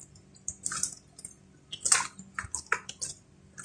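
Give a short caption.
Hands massaging baharat spice marinade into whole zubaidi (silver pomfret) in a plastic basin: faint wet squelches, slaps and drips of fish and sauce, coming irregularly.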